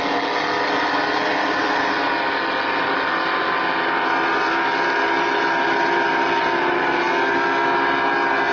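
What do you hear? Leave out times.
Several racing speedboat engines running hard together, their overlapping engine notes bending slightly in pitch.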